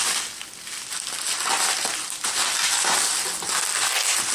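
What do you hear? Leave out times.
Bubble wrap and plastic packaging crinkling and crackling in irregular rustles as it is cut with a small knife and pulled off a wooden handle.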